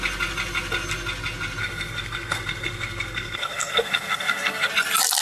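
A short, loud crackling crunch near the end: roasted chestnuts cracking under a rolling car tyre. Before it there is only a faint, low background.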